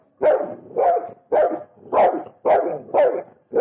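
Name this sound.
dog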